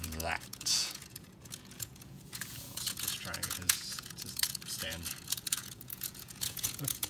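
Hard plastic parts of a Transformers toy robot clicking and knocking as hands handle and adjust it around the hips and legs, a run of small irregular clicks that grows denser in the second half.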